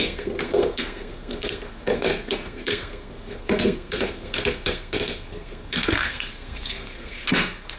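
Hands handling an orange plastic spring clamp with a bungee cord loop: a string of irregular sharp clicks and light knocks as the plastic jaws and cord are moved about.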